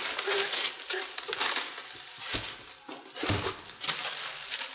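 Cardboard box and packaging being handled, with irregular crackling and rustling and two dull knocks about halfway through.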